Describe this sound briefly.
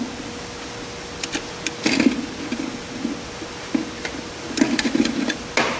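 Scattered small clicks and light clatter of hands working the wires, terminals and a screwdriver in a sawmill's metal control box while the up-down drum switch is swapped.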